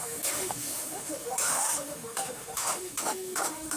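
Metal spatula scraping and knocking against a metal kadai while pork and onion pieces are stirred, with a steady sizzle from the frying meat. The strokes come irregularly, the loudest a little over one and a half seconds in and again near the end.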